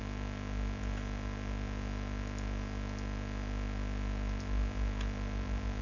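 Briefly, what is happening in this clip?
Low, steady electrical hum of a desktop recording setup, with a few faint mouse clicks.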